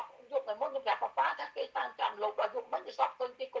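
A woman's voice talking quickly and without pause, heard through a phone's speaker on a video call.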